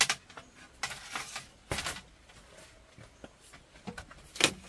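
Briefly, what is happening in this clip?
Irregular knocks, clatters and rustling from electrical cable being pulled and handled against bamboo poles and woven bamboo walls. There are about a dozen sharp sounds.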